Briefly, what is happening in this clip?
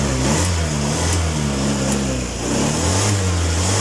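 Honda automatic scooter's single-cylinder engine being revved on the stand.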